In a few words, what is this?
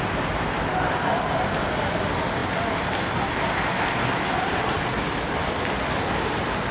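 cricket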